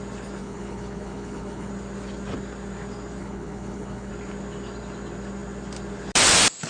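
Steady electrical hum with a hiss, with no distinct sound from the kitten. About six and a half seconds in, a sharp, loud burst of noise lasts a fraction of a second, and the hum stops after it.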